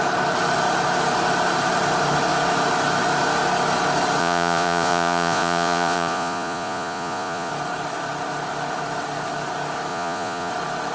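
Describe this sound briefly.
Milling machine running steadily, a constant motor and spindle drone with several steady tones.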